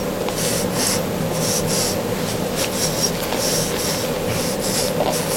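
A newborn baby's faint, snuffly breathing through the nose: soft hissy puffs repeating about every half second to a second, over a steady low room hum.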